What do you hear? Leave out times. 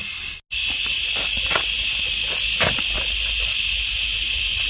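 Steady high-pitched chorus of insects buzzing, with a few faint clicks and rustles.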